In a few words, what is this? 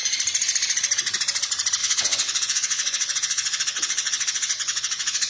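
sparrow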